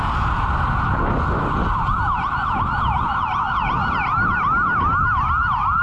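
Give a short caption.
Emergency vehicle siren sounding.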